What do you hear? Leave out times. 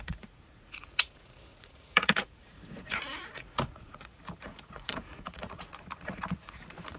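Ink pads dabbed and pressed onto clear photopolymer stamps and plastic craft supplies handled on a stamping platform: a run of small, irregular taps and clicks, with a few sharper clicks scattered through.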